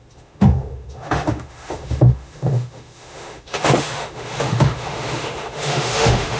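Heavy embroidery-machine stand legs being lifted out of a cardboard box: a series of irregular knocks and bumps against the box, with cardboard scraping and rustling.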